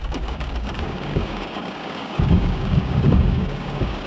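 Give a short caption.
Thunder from a close lightning strike, with rain.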